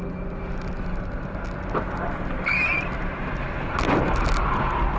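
Dashcam car driving, with steady engine and road noise inside the cabin; about four seconds in, a sudden loud impact of several knocks close together as the car collides.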